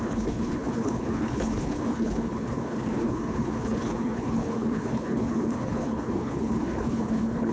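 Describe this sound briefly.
Steady in-cabin noise of a car being driven: a low hum of engine and tyres on the road, with a few faint clicks.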